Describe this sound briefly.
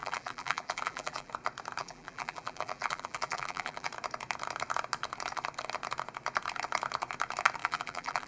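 Typing on a Menhir 40% keyboard fitted with Kailh Midnight Pro silent tactile switches, a polypropylene plate, DSS Sencillo keycaps and a Poly-fil-dampened case: a continuous stream of keystrokes.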